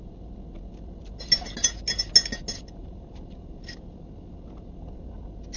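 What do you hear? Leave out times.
A metal spoon clinking against a ceramic cup.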